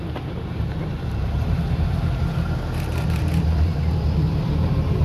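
A convoy of SUVs driving slowly past: a low engine and tyre rumble that grows gradually louder as the vehicles come close.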